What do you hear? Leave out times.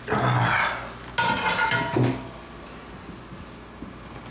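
Metal ladle clinking against a cast-iron skillet and plates while serving.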